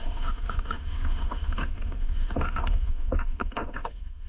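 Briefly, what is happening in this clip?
Water splashing and sloshing close to the microphone in irregular bursts, over a steady low rumble.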